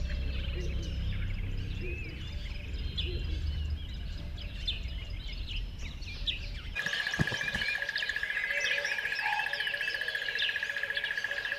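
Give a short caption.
Many birds chirping and singing in a natural soundscape.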